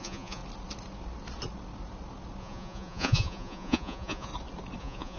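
Crisp batter of fried eggplant crackling in a few sharp clicks as it is handled by hand. A single dull knock comes about three seconds in.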